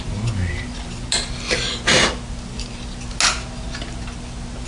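Metal tools and bolts being handled at the front of an engine: a few sharp clicks, one louder about three and a half seconds in, and a short scrape about two seconds in, over a faint steady low hum.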